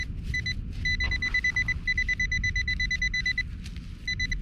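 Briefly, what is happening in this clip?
Nokta AccuPoint pinpointer beeping in rapid pulses as it is worked over a buried metal target in the grass.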